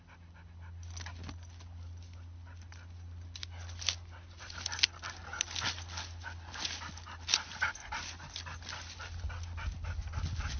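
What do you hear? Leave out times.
Kangal dogs panting in an even rhythm.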